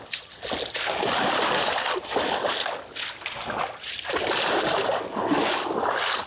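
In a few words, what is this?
waves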